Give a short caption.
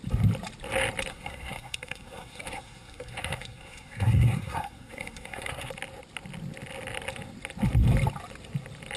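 Muffled underwater sound of sea water moving over a shallow rocky bottom, heard from inside a camera's waterproof housing.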